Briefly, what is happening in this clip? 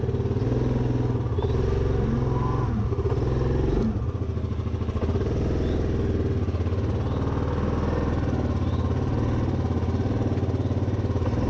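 Four-wheeler (ATV) engine running steadily at low speed.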